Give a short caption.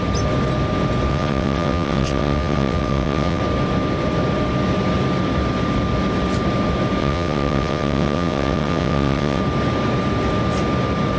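Cabin noise in an Embraer E170 taxiing on the ground: its two turbofan engines at taxi idle, with airflow, make a steady rumbling hiss with a steady high whine over it. A few faint ticks come through.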